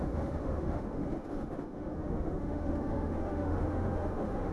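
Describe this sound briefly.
Yamaha motorcycle engine running steadily at road speed on a gravel road, heard from the rider's seat.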